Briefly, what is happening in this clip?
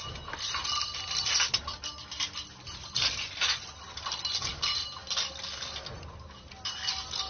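Irregular metallic clinks and jangles as coiled steel springs are handled and dropped into steel oil-filter canisters, the cans knocking against each other. A steady low hum runs underneath.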